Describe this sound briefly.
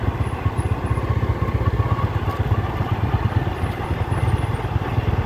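Honda motor scooter's engine running steadily while riding, with wind and road noise.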